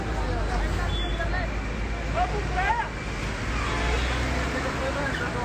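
Crowd of many people talking and calling out over one another, a dense babble of voices with no single speaker clear. A steady low rumble of traffic runs underneath.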